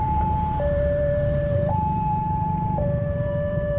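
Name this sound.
level crossing alarm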